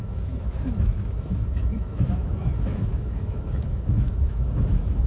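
Inside a moving Amtrak Empire Builder passenger car: a steady low rumble from the train running along the track, with small irregular knocks and rattles.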